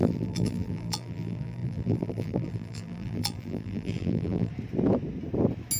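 Light metallic clicks of an Allen key working the bolts of an aluminium hub flange adapter on a motorcycle alloy wheel as they are tightened, over a steady low hum.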